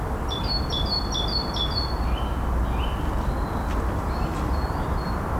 marseille, au calme
sur les hauteurs de marseille lors du tournage de vieille canaille
Marseille, France